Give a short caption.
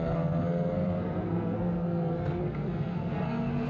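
Several racing cars' engines revving hard on a circuit, often two or more at once. Their pitch repeatedly climbs and drops as the cars accelerate out of the corners and brake into them.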